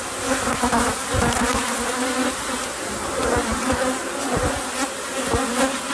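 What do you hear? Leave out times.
Honeybees buzzing around an open hive, a steady hum with a clear pitch, interrupted here and there by short knocks and clicks.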